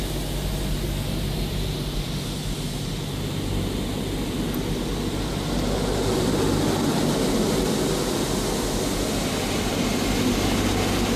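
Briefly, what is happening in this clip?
Touchless automatic car wash heard from inside the car: the machine's motors and pump drone while high-pressure water jets spray over the body and glass.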